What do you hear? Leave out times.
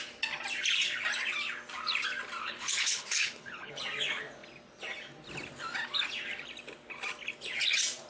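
A breeding pair of budgerigars chattering at their nest box.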